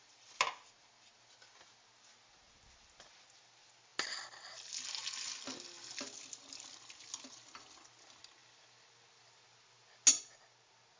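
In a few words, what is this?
pouring water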